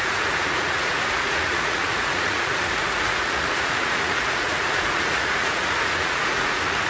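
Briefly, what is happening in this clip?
Heavy rain falling on a metal roof, heard from underneath as a loud, steady, unbroken hiss.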